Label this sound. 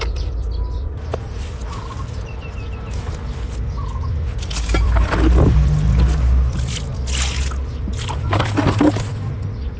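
soil handling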